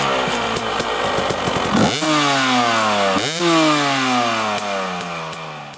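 Motorcycle engine revving: its pitch slides down, snaps sharply up twice and falls away slowly after each, then fades out near the end.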